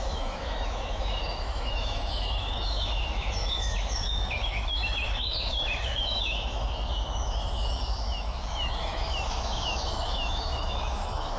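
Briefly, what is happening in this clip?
Many songbirds singing and chirping at once in a dense, overlapping chorus of short high calls and trills, over a steady background noise.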